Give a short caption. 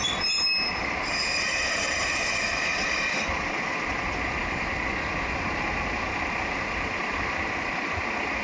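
Kanto Railway KiHa 0 series diesel railcar coming to a stop.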